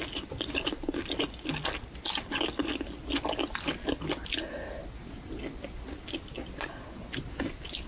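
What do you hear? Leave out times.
Close eating sounds of a person chewing mushrooms in a spicy sauce, with wet crunching, squishing and smacking.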